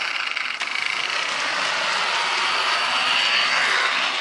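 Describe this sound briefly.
Toy motorcycle running across a wooden floor, making a steady mechanical rattle.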